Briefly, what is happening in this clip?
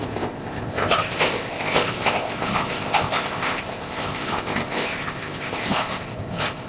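Crushed ice poured from a large plastic bag into a drum cooler, clattering over the metal cooling coils as a dense rattle, with the bag rustling.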